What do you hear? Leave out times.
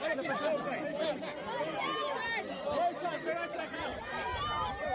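A close crowd of fans talking and calling out over one another in a dense, continuous babble of voices.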